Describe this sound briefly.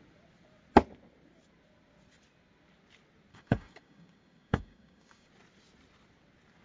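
A pick striking hard, stony earth.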